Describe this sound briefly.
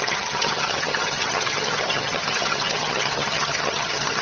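Water trickling and running steadily in a small irrigation ditch beside rice paddies.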